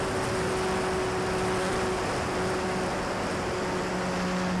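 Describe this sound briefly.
Electric motor and propeller of an RC Sukhoi model airplane in flight, heard from its onboard camera: a steady buzzing drone over loud wind rush.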